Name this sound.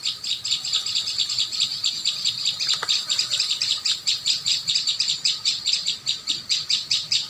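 prinia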